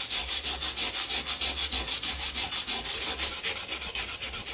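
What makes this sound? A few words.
sanding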